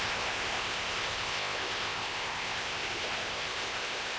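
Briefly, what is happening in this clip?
Small surf breaking and washing up a sandy beach: a steady rushing hiss.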